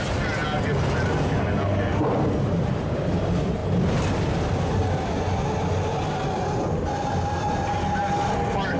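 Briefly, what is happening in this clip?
Freight train of autorack cars rolling past close by: a steady rumble and clatter of wheels on the rails.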